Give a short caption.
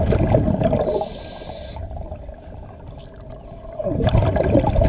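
Scuba diver breathing through a regulator underwater.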